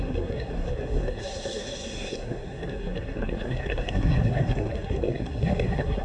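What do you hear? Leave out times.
Scuba diver breathing through a regulator underwater.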